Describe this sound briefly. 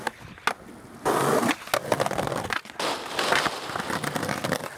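Skateboards rolling on asphalt and concrete, with repeated sharp pops, clacks and landing slaps of the boards as flip tricks are tried.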